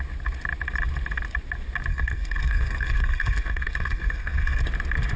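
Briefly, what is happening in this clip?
Mountain bike descending a rocky dirt trail at speed, picked up by a helmet camera: steady wind rush on the microphone over the rumble and rattle of the tyres and bike on loose stones.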